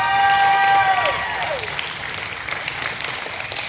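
Audience applauding, with one long cheering call from a crowd member over the first couple of seconds.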